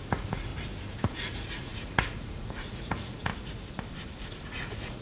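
Chalk writing on a chalkboard: faint scratching with irregular sharp taps as the chalk strikes the board.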